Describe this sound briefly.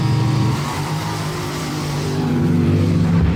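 Mud-drag pickup's engine at full throttle as the truck launches and runs down the mud pit with its tyres spinning; the engine note holds loud and steady, shifting pitch a couple of times.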